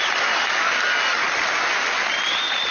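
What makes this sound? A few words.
audience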